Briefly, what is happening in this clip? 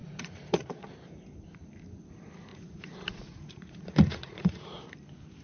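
Scattered knocks and clicks of fishing gear and a fish being handled aboard a kayak.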